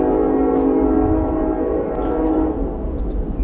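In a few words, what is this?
train horn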